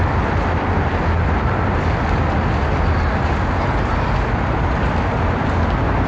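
Steady outdoor background noise: an even, unbroken rush with a low hum underneath and no distinct events.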